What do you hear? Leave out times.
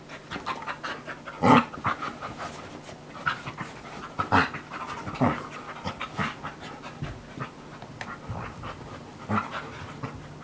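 Two dogs, a German Shepherd and a Brittany spaniel/cattle dog mix, play-fighting: panting and scuffling, with short sharp sounds now and then.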